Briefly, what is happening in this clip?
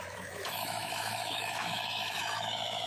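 JCB 3DX backhoe loader's diesel engine working as its bucket tips red soil into a tractor trolley.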